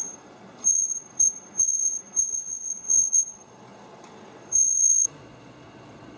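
High-pitched squeal from inside a Lenovo ThinkPad laptop, one steady tone coming and going in bursts from a fraction of a second to nearly three seconds long, then cutting off about five seconds in. The noise is the fault the laptop was brought in for, and it persists with the laptop fully assembled.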